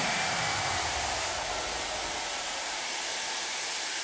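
Stage CO2 jets firing: a steady, even hiss of gas venting.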